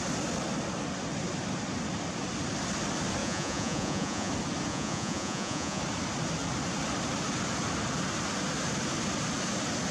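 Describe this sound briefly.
Surf breaking and washing up over a pebble beach, a steady rush of water.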